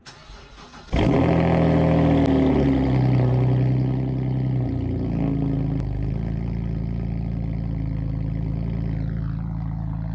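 BMW 325i inline-six cold-started: a brief crank, then it catches about half a second in and flares to high revs before dropping to a steady, lower idle around five and a half seconds in. It runs loud with its catalytic converters removed.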